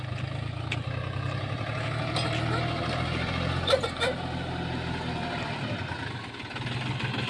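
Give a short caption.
New Holland Excel 4710 tractor's diesel engine running steadily under load, driving a Shaktimaan rotavator through the soil.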